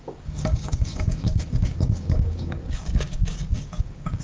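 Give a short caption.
Foosball table being assembled: steel rods rubbing and scraping as they slide through the wooden frame and the plastic players, with handling knocks.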